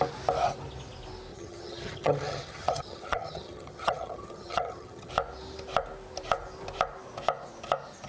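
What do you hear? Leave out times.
Kitchen knife chopping a young zucchini on a wooden cutting board.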